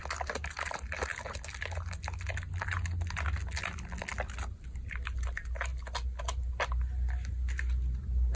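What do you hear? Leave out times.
Wet hands rubbing a bar of Pears transparent soap in water, working up a thick lather: irregular sticky squelches and sharp wet clicks, with longer spells of busy rubbing.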